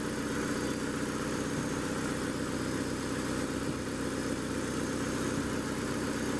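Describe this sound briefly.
Hyundai Accent's 1.3-litre G4EA SOHC 12-valve four-cylinder petrol engine idling steadily.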